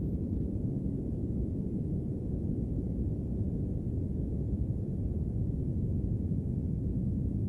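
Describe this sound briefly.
Padded white noise: steady white noise muffled so that the high hiss is gone, leaving a deep, even rush that does not change.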